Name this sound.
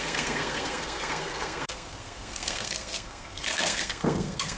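kitchen sounds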